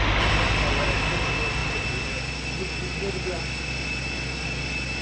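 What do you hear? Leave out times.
Abrasive grit blasting through a high-pressure hose.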